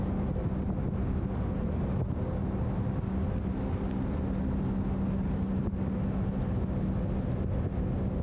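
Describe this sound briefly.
Sea-Doo GTR 230 personal watercraft running at speed.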